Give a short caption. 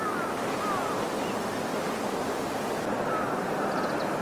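Steady waterfront ambience, a hiss of wind and water, with birds calling now and then.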